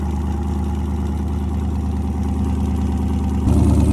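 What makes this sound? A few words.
truck engine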